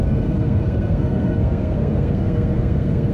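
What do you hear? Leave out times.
Steady cabin noise inside a Boeing 737-800 on approach: a low, even rush of its CFM56-7B turbofan engines and the airflow, with a faint held hum.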